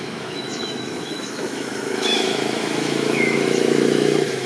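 A motor vehicle's engine running in the background, growing louder about two seconds in, with a few faint short high chirps over it.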